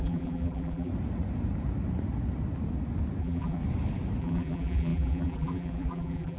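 Low, steady rumble of a passing Norfolk Southern freight train of gondola cars, mixed with wind buffeting the microphone.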